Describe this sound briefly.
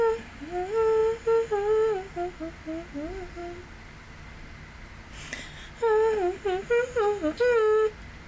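A woman humming a tune to herself, closed-mouthed, in two phrases.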